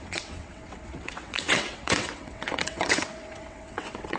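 Crinkling and crackling of a plastic dog-treat pouch being picked up and handled, with two sharper crackles about two seconds in.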